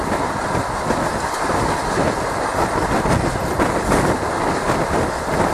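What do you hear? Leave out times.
DR1A diesel multiple unit running at speed, heard through an open carriage window: a steady rush of running noise with the wheels clattering over the rails.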